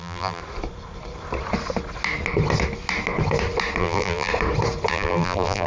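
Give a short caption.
Bicycle hand pump being worked to inflate and seat a tubeless tyre: a few quiet handling sounds.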